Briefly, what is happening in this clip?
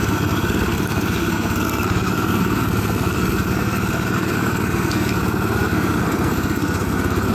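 Engine of a circa-1970 Gravely walk-behind tractor running steadily while its front-mounted brush hog spins its stacked rotary blades through brush and tall grass.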